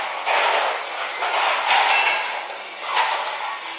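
Ramen broth being slurped from a bowl held to the mouth, in about three noisy draws, with light clinks of crockery.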